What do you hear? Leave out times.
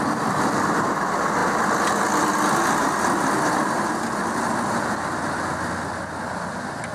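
Class 101 first-generation diesel multiple unit's underfloor diesel engines running under power as it pulls away.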